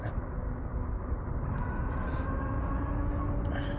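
Super73 RX e-bike's electric motor whining at high speed, several thin steady tones over a constant low rumble of wind on the microphone and road noise.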